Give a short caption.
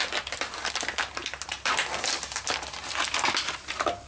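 Thin plastic meat tray crinkling and crackling as diced bacon is shaken out of it into a cast-iron pot.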